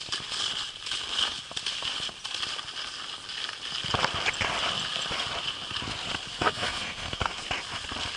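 Skis and a husky's paws moving over snow: a steady scraping hiss with irregular crunches, a few louder ones around the middle.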